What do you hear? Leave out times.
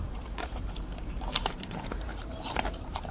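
A Doberman chewing and crunching raw meat from a stainless steel bowl.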